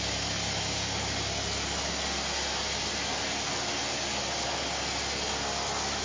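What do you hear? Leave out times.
A machine running steadily: a low engine-like hum with a strong hiss above it.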